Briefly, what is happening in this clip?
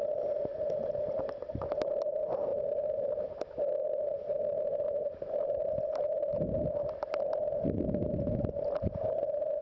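Muffled underwater sound picked up by a submerged camera: a steady drone with low rumbles and occasional knocks.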